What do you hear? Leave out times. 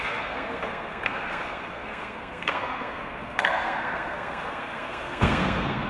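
Hockey game sounds in a rink: sharp clacks of sticks and puck at irregular intervals over a steady haze of play and voices.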